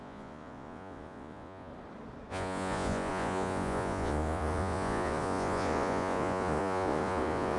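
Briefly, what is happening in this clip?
Steady wind and breaking surf on a beach.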